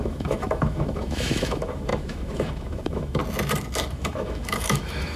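Scattered small plastic clicks and rustling as hands work the LED cable loose from the tape inside a Tesla Wall Connector's front cover, with a short scratchy rustle about one and a half seconds in and a few sharper clicks near the end.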